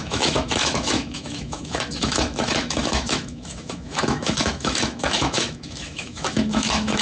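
A deck of tarot cards being shuffled by hand: a long run of quick, uneven clicks and taps of card on card, loudest near the end.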